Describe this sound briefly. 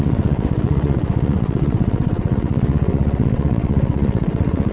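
Small boat engine running steadily at a constant speed while under way.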